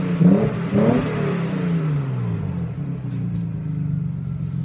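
Audi A6 C5 2.7T's twin-turbo V6 through a Magnaflow exhaust, blipped twice in quick rev spikes near the start, then settling back to a steady idle.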